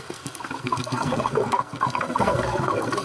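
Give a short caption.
Scuba regulator breathing heard underwater: two long bursts of bubbling exhaust bubbles, with short hissing inhalations between them.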